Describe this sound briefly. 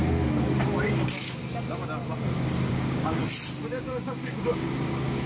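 A steady low engine hum, with people talking over it and two short hisses.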